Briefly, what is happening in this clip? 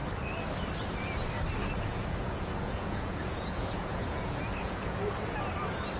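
Steady background ambience: an even hiss with a constant high whine and scattered faint chirps, without a clear single source.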